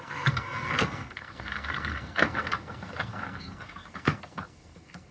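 Small plastic toys being handled and moved about: a rattling, clicking clatter with a few sharper clicks, dying away near the end.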